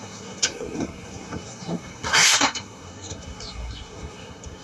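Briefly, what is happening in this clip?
Flexible PVC conduit being handled and cut with a hand cutter.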